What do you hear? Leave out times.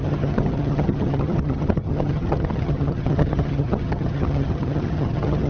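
Heavy wind buffeting the microphone of a camera on a moving motorbike: a steady, low rumbling rush of air with no breaks.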